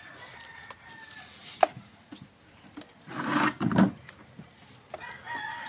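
A chicken calling in the background, in short pitched calls near the start and again near the end. Sharp clicks and a loud rustling scrape about three and a half seconds in come from handling close to the microphone.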